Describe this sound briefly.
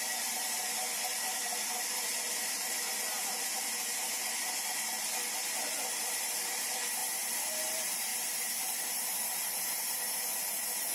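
Sawmill machinery running steadily: a loud, even, hiss-like din that does not rise or fall.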